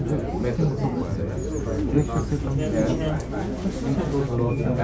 Bratislava-Petržalka, Slovenská republika - At the Alien Police Department II
Queueing at Bratislava's Alien Police Department
Bratislavský kraj, Slovensko, European Union